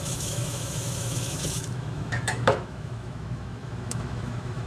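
Kitchen tap running into the sink for about two seconds as hands are rinsed, then shut off suddenly, followed by a couple of light clicks.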